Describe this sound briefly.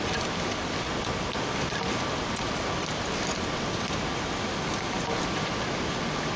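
Russian winter white dwarf hamster nibbling corn: faint, irregular little crunches and clicks from its teeth, with scattered taps as it shifts in its plastic dish.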